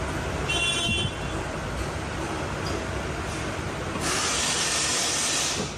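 Car service workshop noise: a steady low hum, a short high-pitched squeak about half a second in, and a loud hiss lasting about a second and a half near the end.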